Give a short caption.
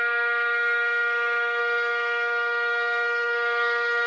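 ACA Cyclone dual-tone outdoor warning siren, its top lid missing, sounding a loud, steady two-tone chord at full speed with the pitch holding level throughout.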